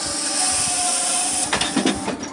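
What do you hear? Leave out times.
Homemade electric firewood processor at work.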